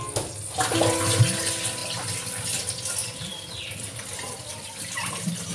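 Water poured from a glass into a pan of chicken pieces on the stove, then a steady hiss of liquid in the hot pan.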